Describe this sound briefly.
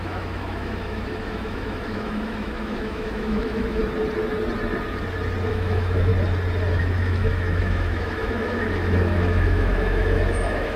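Garden-scale model train running on outdoor track: a steady low hum.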